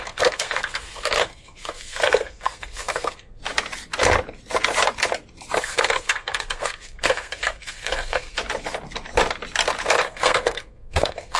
plastic toy dart gun hits
me moving parts of a dart gun around to make interesting sounds. recorded at my desk